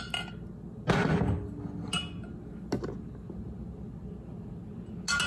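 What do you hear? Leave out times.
A metal spoon clinking and knocking against a glass mason jar and bowl while scooping out gelled bone broth: a handful of sharp clinks.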